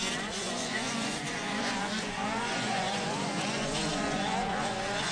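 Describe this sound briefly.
Several 50cc two-stroke motocross bikes racing, their engines revving up and falling back, with several engine notes overlapping.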